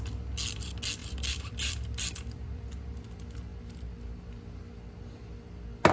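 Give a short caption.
Half-inch wrench clinking on the nut that holds the metal strap of an outboard starter solenoid as the nut is loosened: scattered sharp metallic clicks.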